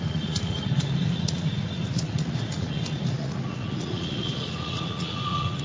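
Outdoor ambience: a steady low rumble, with bird chirping that comes and goes and a scattering of small sharp clicks.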